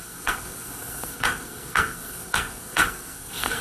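Chalk drawing lines on a chalkboard: five sharp taps as the chalk strikes the board, with faint scraping between them.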